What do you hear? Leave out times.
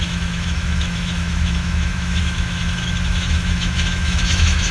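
Outboard motor of an aluminium fishing boat running at a steady cruising speed, a constant drone that does not change pitch, with water hissing along the hull.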